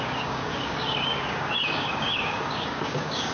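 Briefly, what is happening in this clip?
Birds chirping with short, repeated high chirps throughout, with a few light knocks.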